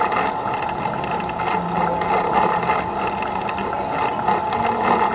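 Motorcycle engine running steadily while the bike rolls slowly.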